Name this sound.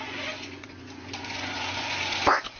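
laughter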